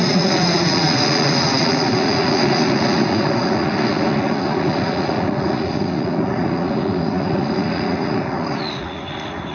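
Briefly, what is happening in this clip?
Electric ducted fan of an RC jet (JetFan-120 Pro with a HET 800-73 motor) running at high power as the jet lifts off and climbs away: a loud, steady rushing whine with high fan tones.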